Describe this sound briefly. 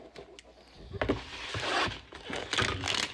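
Plastic wrapper of a Select basketball-card hanger pack crinkling and tearing as it is opened by hand, in irregular bursts with sharp crackles.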